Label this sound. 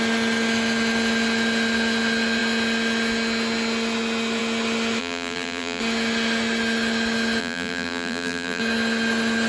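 heat gun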